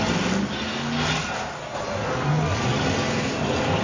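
Demolition derby car engines revving up and down in uneven surges as the cars push against each other.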